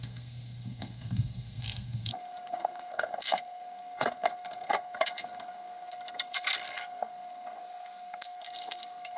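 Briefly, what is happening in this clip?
Irregular metallic clicks and clinks of a small ratchet with a Torx T25 socket and loose steel bolts as the bolts are backed out of a transmission valve body's accumulator plate and set down on a tabletop.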